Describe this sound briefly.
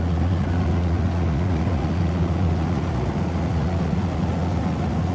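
Kubota DC-105X rice combine harvester running steadily while harvesting.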